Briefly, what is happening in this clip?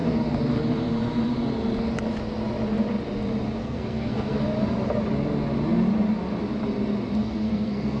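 Segway x2 self-balancing scooter's electric drive whining as it is ridden over grass, the pitch wavering up and down with speed.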